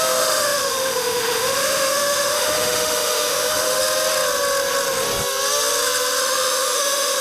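Brushless motors and propellers of a 180-size FPV racing quadcopter, heard from its onboard camera: a whine of several close pitches that waver up and down with the throttle. A rush of air noise underneath drops away about five seconds in.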